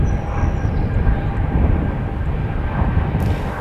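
Small twin-turboprop airliner taking off, its engine noise a steady low rumble that slowly fades.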